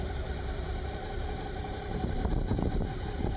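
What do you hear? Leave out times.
Suzuki V-Strom motorcycle engine running steadily at low speed and idling.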